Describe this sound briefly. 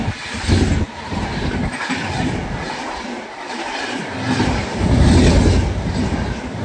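Double-decker express train passing close at speed behind an electric locomotive: a heavy rumble with rhythmic clickety-clack of the coach wheels over rail joints.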